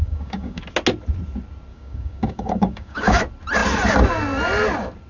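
Cordless drill driver driving a wood screw into a wooden rail, after a few light clicks as the screw is set. The motor runs in a short burst, then a longer run whose whine dips and rises in pitch.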